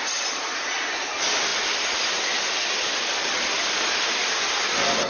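Ornamental fountain's water jets splashing into the basin, a steady hiss that starts abruptly about a second in and cuts off shortly before the end.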